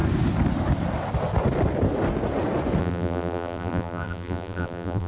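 Wind buffeting the microphone over the rush of water past a speedboat running across choppy sea, gusting irregularly.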